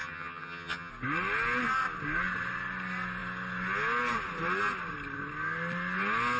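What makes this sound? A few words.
snowmobile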